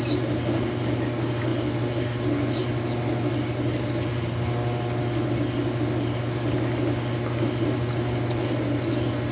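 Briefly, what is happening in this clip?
Crickets trilling: one continuous high-pitched trill that never breaks, over a low steady hum.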